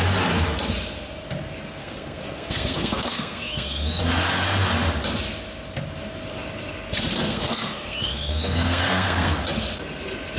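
Kalvac DCF100A linear cup filling and sealing machine running through its cycle, repeating about every four and a half seconds: a motor hum with a short rising whine as the cup conveyor indexes forward, then bursts of air hiss from the pneumatic filling and sealing heads.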